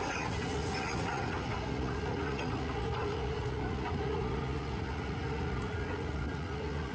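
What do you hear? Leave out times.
Engine and machinery noise from several short cut-together clips of heavy equipment, among them a crane's cable winch and a Liebherr crawler crane.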